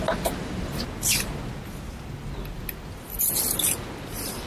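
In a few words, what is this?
paper stickers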